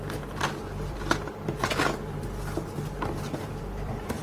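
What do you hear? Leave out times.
Cardboard packaging and a small plastic parts bag being handled, giving short rustles and light clicks at irregular intervals over a faint low hum.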